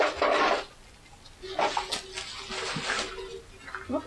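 Thin black plastic garbage bag rustling and crinkling in several bursts as hands rummage through it, with hard plastic toy figures knocking together inside.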